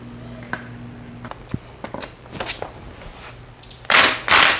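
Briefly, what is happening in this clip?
Impact driver hammering in short bursts as it spins nuts off the cylinder head of a GY6 150cc scooter engine.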